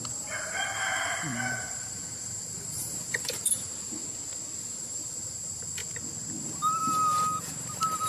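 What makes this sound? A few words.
rooster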